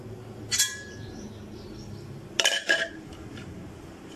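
A glass jar's rim clinked twice by a plastic blender jug being tapped and lifted off after pouring, about a second in and again past the middle; each clink is short with a brief ring.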